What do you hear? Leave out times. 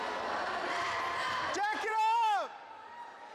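Gymnasium crowd noise at a wrestling match: spectators and coaches calling out and cheering, with thuds on the mat, echoing in the large hall.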